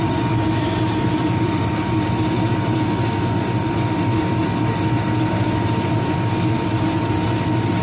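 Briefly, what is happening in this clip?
Split-type air conditioner's outdoor unit running steadily, its compressor and condenser fan giving an even hum with a thin, constant whine above it. The system is running while being recharged with refrigerant to cure a no-cooling fault.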